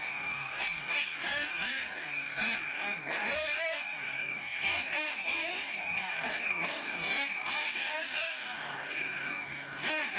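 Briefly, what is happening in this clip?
The small nitro engine of an HPI Savage 25 RC monster truck revving up and down again and again as it is driven, a high-pitched buzzing whine.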